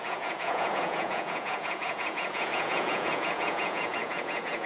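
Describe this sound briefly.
Multi-head laser cutting machine running as it cuts acrylic sheet: a steady mechanical whirr from its drive motors and moving heads, with a fine, rapid, even pulsing.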